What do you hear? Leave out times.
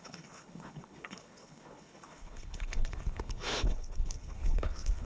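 Footsteps crunching and knocking on loose stony ground, with brush scraping past.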